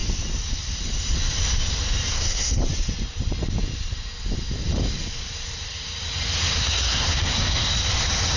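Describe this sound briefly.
Amtrak Superliner passenger cars rolling slowly past behind a GE P42DC diesel locomotive, the wheels giving a high, hissing squeal over a low rumble.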